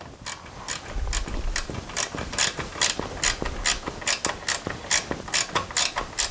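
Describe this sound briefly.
Ratchet wrench clicking in quick repeated strokes as the bolts holding a plastic fuel tank to a metal bracket are run down.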